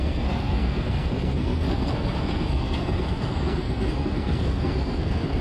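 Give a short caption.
A long freight train of loaded open-top wagons rolling past at speed: a steady, loud rumble and rattle of steel wheels on the rails, with clickety-clack over the rail joints and some wheel squeal.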